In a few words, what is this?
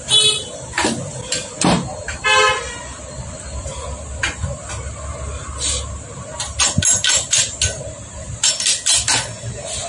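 tools on engine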